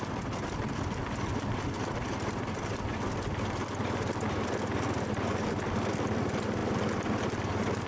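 Steady engine and road noise of a motor vehicle travelling at speed, a constant drone without change.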